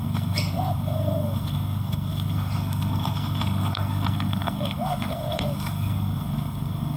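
A dove cooing twice, each phrase under a second long and about four seconds apart, over a steady low hum. A few sharp clicks come through, the loudest about five and a half seconds in.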